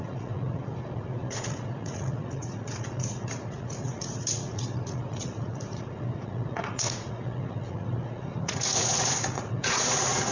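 Loose coins clicking and clinking against each other as they are picked up and counted by hand. There is a sharper click about six and a half seconds in, then a longer sliding, rustling noise near the end as the coins are swept across the table, over a steady low hum.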